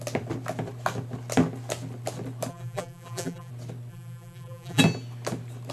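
Sticky slime being kneaded and squished by hand in a stainless steel mixing bowl: irregular small clicks and pops, with a louder knock against the metal bowl about four and a half seconds in, over a steady low hum.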